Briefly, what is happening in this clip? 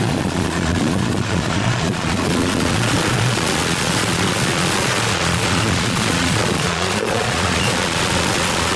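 Land Rover Discovery engine running as the 4x4 edges down a steep mud bank and wades through a muddy water crossing.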